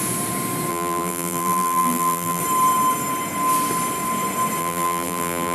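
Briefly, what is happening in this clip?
Automatic car wash tunnel machinery running, heard from inside a car.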